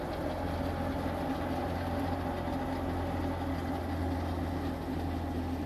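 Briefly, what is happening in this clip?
Belt-driven wheat thresher running steadily while wheat straw is fed in, over the steady low hum of the engine driving it.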